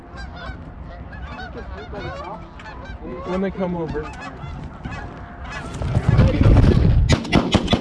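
Canada geese honking over and over as a flock comes in low, then a rush of noise about two thirds through. In the last second, shotguns fire about five shots in quick succession as the hunters shoot into the flock.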